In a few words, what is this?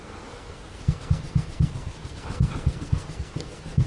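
rag rubbing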